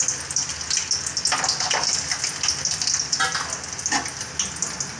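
Peanuts frying in hot oil, a steady sizzle broken by many irregular sharp crackles and spits, the first stage of a tempering.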